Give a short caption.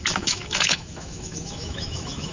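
Nylon gill net being handled by hand while a fish is picked out of the mesh.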